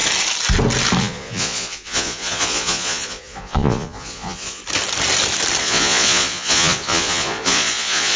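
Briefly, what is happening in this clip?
Thin plastic bag crinkling and rustling as it is wrapped by hand around balls of dough.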